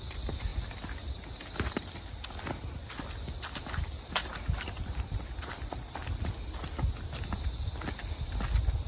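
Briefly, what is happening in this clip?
Footsteps walking along a leaf-strewn forest path, a steady run of short shoe steps.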